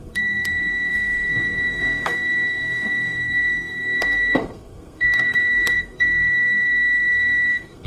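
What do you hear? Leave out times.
UEI DL479 clamp multimeter's continuity beeper sounding a steady high-pitched tone.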